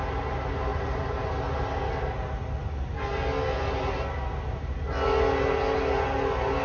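Norfolk Southern diesel freight locomotive sounding its air horn in several blasts over the steady low rumble of its engine as it approaches. The last blast starts about four and a half seconds in, is the loudest, and is held.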